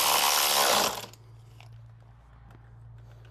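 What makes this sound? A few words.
power drill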